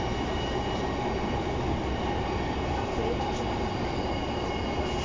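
Steady running noise inside a JR East E233-0 series electric train car in motion: a continuous low rumble of the wheels on the rails.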